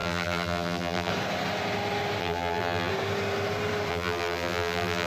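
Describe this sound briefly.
Diesel engines of Komatsu crawler excavators running steadily while they dig, with a higher whine that comes and goes and wavers in pitch.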